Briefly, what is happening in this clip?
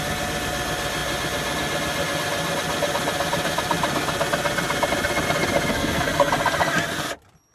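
Cordless drill with a small bit boring a pilot hole up through a wooden cabinet and the cargo van's roof. It gives a few short bursts.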